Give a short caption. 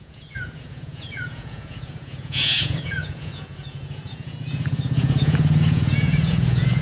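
Small birds chirping: a few faint falling chirps early on.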